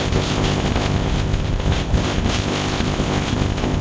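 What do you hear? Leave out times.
Strong wind buffeting an outdoor webcam's microphone: a loud, steady rushing noise, heaviest in the low end.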